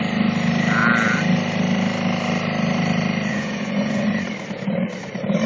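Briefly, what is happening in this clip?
Hangkai 4 hp outboard motor running under throttle, pushing a small inflatable boat along.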